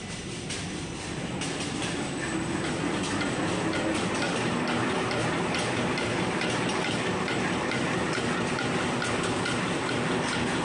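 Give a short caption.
Fully automatic tissue paper machine running: a steady, fast mechanical clatter of rapid clicks and knocks from its rollers and folding mechanism.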